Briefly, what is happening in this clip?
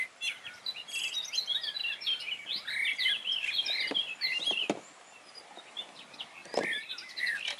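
Small songbirds chirping and twittering, many short high calls spread throughout, with a brief lull early on and a few scattered knocks.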